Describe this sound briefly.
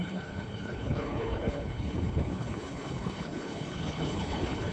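Melbourne Metro suburban electric train pulling out of the platform, with a steady electric whine over the low rumble of wheels on rail.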